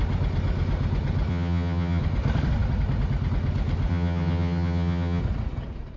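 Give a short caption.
A 1937 Matchless Model X's side-valve V-twin engine running steadily as the motorcycle is ridden.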